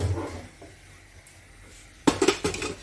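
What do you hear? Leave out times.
Stainless steel pots, pans and a steel spice box clanking as the spice box is pulled out from among cookware in a cabinet and set down: several separate metal knocks and clinks.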